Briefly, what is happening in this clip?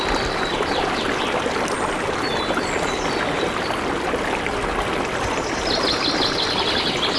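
Steady rushing of flowing river water, with a few faint high chirps over it.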